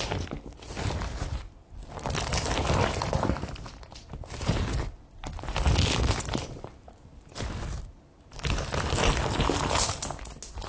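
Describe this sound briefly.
Hands squeezing and kneading white foamy slime packed with small star-shaped beads.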